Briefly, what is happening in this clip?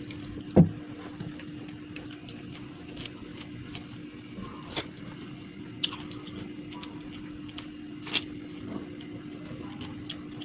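Close-miked eating sounds: wet chewing, lip smacks and mouth clicks as fish, rice and mustard leaves are eaten by hand.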